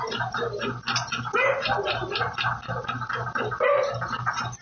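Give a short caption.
A dog barking repeatedly, short barks coming in irregular bunches, over a low steady hum.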